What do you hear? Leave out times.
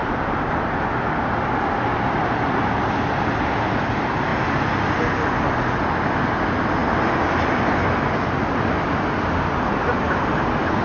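Steady city road traffic noise, a continuous even rumble and hiss of vehicles.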